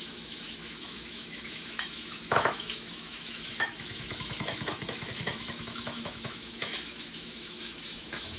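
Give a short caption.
Fish frying in oil, a steady sizzle, over a low refrigerator hum. Dishes, cutlery and a pan clink and clatter now and then.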